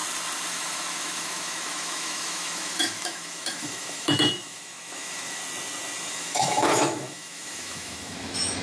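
Steel spoon and stainless steel pot clinking and knocking: a few light taps, then two louder metal clanks about four and six seconds in, the first ringing briefly. A faint steady hiss sits under them.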